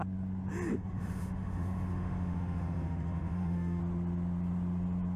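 Vehicle engine running at a steady cruise with road noise, its pitch stepping slightly about three and a half seconds in.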